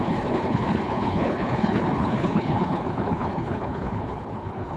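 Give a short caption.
A train passing on the line.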